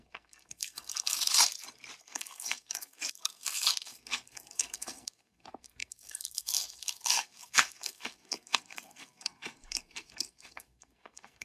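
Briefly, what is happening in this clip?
Close-miked crunching and chewing of crispy Kyochon Salsal fried chicken: a steady run of crackly bites and chews, with louder bursts of crunching several times.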